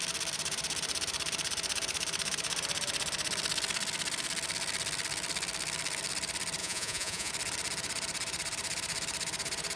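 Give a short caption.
Fiber laser marking machine engraving an image into a black plate: a steady hiss with a faint steady hum underneath.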